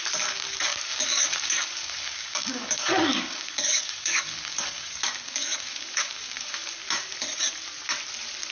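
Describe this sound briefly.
Sliced onions sizzling in hot oil in a kadhai, with a steel ladle scraping and clicking against the pan as they are stirred.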